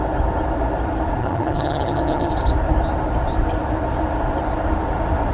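Steady low outdoor background hum, with one short, high, rapidly pulsed trill about one and a half seconds in.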